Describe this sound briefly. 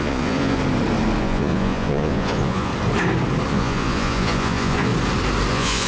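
Heavy dump truck's diesel engine running under load while the tipper body is worked, its pitch rising and falling.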